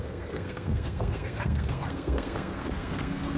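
Camera-handling bumps and footsteps on a camper's floor: a sharp thump just after the start, then irregular lighter knocks and clicks.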